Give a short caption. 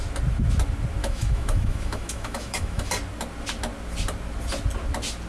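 Spoon and fork clicking and scraping on plates at irregular intervals while eating, with a few sharper clinks.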